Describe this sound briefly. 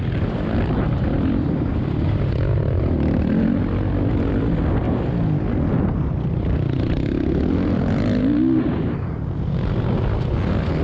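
Motocross motorcycle engines revving on the track, their pitch rising and falling with the throttle.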